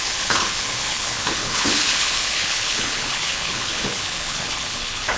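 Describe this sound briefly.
Raw pork and chicken pieces sizzling in hot oil and fish sauce in a wok, stirred with a wooden spatula that knocks and scrapes against the pan now and then. The sizzle swells a few times and slowly dies down.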